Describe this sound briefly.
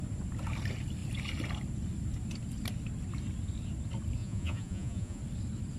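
Wooden boat being poled through shallow water: water sloshing around the hull and pole, with two splashy stretches and a few light knocks against the wood, over a steady low rumble.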